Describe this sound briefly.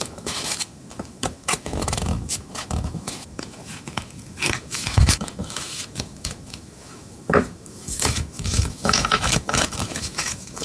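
Close-up paper handling. First come scattered taps and small paper clicks as a label is pressed onto a journal page with tweezers.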